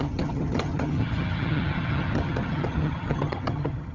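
Aerial firework shells bursting: a run of sharp bangs, several in the first second and more about two and a half seconds in, over a continuous low rumble.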